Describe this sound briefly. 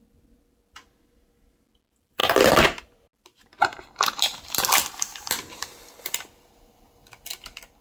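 Hands handling a cardboard candy-kit box, its plastic tray and foil powder packets: irregular crinkling and rustling.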